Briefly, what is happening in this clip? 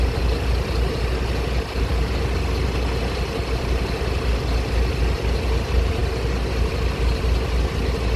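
Road vehicle engines idling steadily: a continuous low rumble with a steady mid-pitched hum over it.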